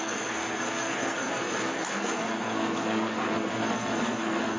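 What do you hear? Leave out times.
Metal lathe running under power as its tool cuts a metal workpiece: a steady whine from the motor and gears, with cutting noise.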